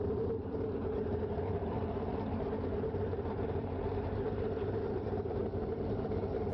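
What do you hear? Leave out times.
Car engine running steadily, loud and close, a low even drone with no revving.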